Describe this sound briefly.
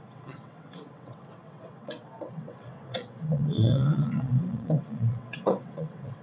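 Two people eating rice and dal by hand from metal plates: wet squishing as fingers mix the rice, chewing, and scattered small clicks and taps.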